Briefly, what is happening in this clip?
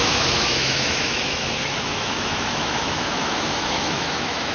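Road traffic noise: a steady hiss of passing vehicles.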